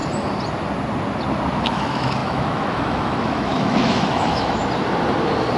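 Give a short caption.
Outdoor ambience.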